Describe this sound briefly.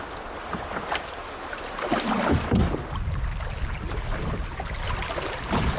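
Canoe being paddled on a river.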